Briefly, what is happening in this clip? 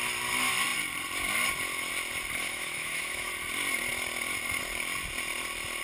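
Honda CRF450X single-cylinder four-stroke dirt bike engine running under load, its revs rising and falling as the throttle opens and closes.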